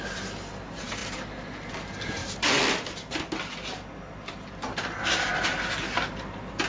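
Sandpaper rubbing along the wooden butt of a snooker cue in a few separate hand strokes, with a louder scrape about two and a half seconds in.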